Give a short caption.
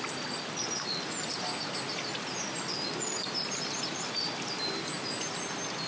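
A steady hiss of running water in a forest, with small birds repeatedly singing short, high chirps and trills.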